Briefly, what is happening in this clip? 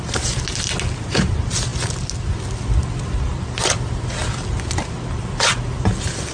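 Thick slime being dug into, pulled and folded by hand, giving irregular sharp pops and crackles as trapped air pockets burst, some in quick crackly clusters.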